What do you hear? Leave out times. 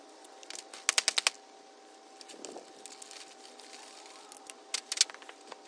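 Hot oil-bonded casting sand moulds being broken open after a metal pour: irregular crackling, clinks, rattles and scrapes of sand, metal and steel flasks, with the sand smoking and burning.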